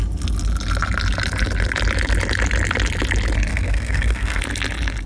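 Tea poured from a teapot into a glass in one steady stream for about five seconds, stopping abruptly near the end.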